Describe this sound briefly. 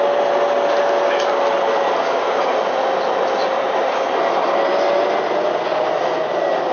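Inside a MAN Lion's City G articulated city bus under way: the drivetrain runs with a whine whose pitch slowly rises and falls with road speed.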